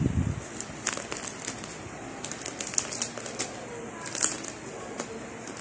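Thin clear plastic wrapping crinkling and crackling as hands peel it from a plastic clear file folder, in scattered short crackles. Low handling thumps at the start and again near the end.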